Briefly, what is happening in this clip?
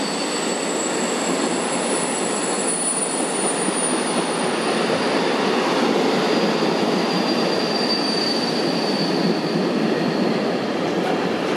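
A train running along the rails close by.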